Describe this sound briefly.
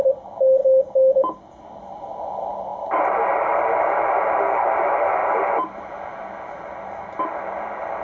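A Morse code (CW) signal heard through an HF ham transceiver's speaker: a single mid-pitched tone keyed in short and long elements. It alternates with stretches of receiver hiss that changes level in steps.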